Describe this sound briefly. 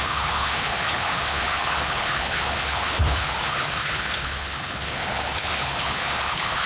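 Thin fenugreek-leaf puris sizzling as they deep-fry in hot oil in a steel kadai.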